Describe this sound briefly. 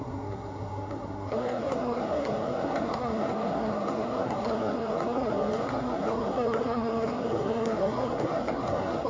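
GWR High Speed Train Mk3 coaches rolling past.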